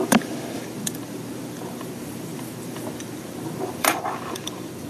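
Knitting needles clicking as stitches are worked: a few faint clicks, then one sharp, loud click about four seconds in, with little else between.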